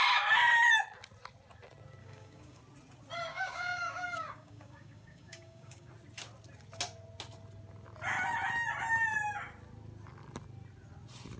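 Roosters crowing: three crows of about a second each, a few seconds apart. The first, right at the start, is the loudest and the other two are quieter.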